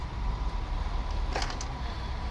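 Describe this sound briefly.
Sharp clicks and knocks from a Yamaha YBR125 motorcycle being handled during a check for why it won't start or run properly, scattered over a steady low rumble.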